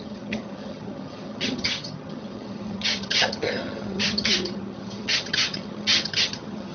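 Hand-held pump spray bottle filled with plain water, spritzing onto hair in short hisses, about a dozen sprays, mostly in quick pairs or threes with gaps of about a second between groups.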